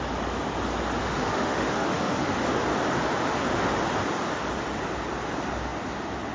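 Steady rush of ocean surf washing over a rocky shore, with a low wind rumble on the microphone that comes and goes.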